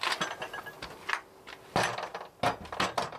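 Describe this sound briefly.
Wooden garden gate being lifted and shuffled into its opening: a series of irregular knocks and clunks of timber against timber, with a few lighter clinks.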